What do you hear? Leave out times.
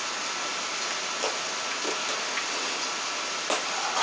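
Steady hiss with a handful of soft clicks and taps from hands meeting during sign language.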